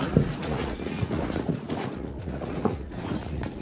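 Footsteps on hard ground, an irregular series of short knocks, with a steady hiss behind them.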